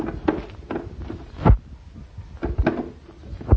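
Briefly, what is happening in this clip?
Plastic air filter side cover of a Suzuki Raider 150 being pressed and snapped into place by hand: scattered light clicks and plastic rattles, with about four louder dull knocks.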